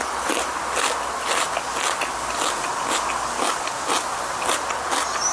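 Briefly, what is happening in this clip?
Close-up eating sounds: biting into a whole raw radish and chewing crisp fresh vegetables.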